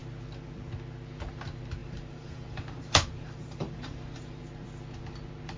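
Light, irregular clicks and taps of hands handling a sheet-metal computer chassis, with one sharper click about three seconds in, over a steady low hum.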